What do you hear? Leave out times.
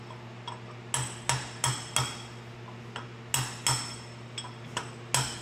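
Hammer striking a brass punch to drive a crankshaft oil seal into the reduction gear case of a John Deere 720 two-cylinder diesel. The taps are light and ringing, coming in quick runs of two to four with short pauses while the punch is moved around the seal. A steady low hum runs underneath.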